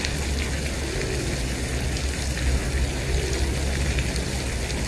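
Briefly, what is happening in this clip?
Steady splashing of a fountain's water.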